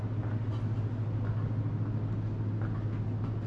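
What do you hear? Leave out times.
A steady low mechanical hum with a hiss of moving air over it, the drone of indoor machinery such as ventilation or kitchen appliances.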